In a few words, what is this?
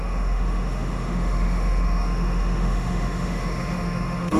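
diesel locomotive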